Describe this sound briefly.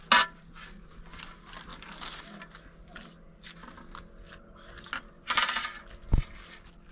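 Kitchen clatter of dishes and utensils: scattered clinks and knocks.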